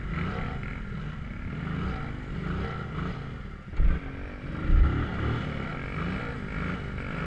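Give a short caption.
A vehicle engine running as it travels fast over a rough dirt road.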